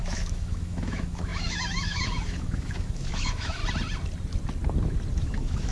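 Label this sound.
wind and water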